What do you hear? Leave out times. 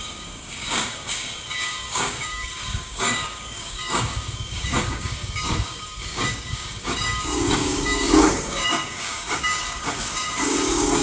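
Strasburg Rail Road steam locomotive No. 89, a 2-6-2, chuffs with a steady beat of exhaust as it approaches. It sounds its chime steam whistle in the grade-crossing pattern.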